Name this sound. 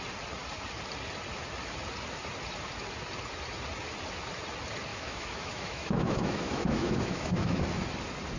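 thunderstorm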